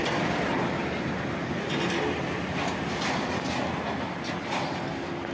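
Long steel reinforcing bars clanking and scraping against each other as they are pulled by hand out of a loaded van, with several sharp metallic knocks at irregular intervals.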